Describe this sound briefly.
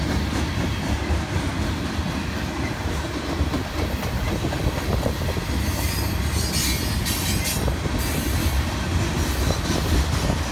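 Freight train's covered hopper cars rolling past at close range: a steady, loud low rumble of steel wheels on rail.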